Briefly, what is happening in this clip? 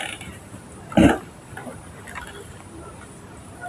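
A spoon stirring and tapping in a small plastic bowl of thick cereal porridge.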